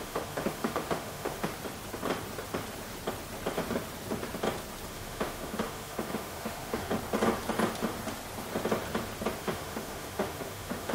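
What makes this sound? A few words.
rain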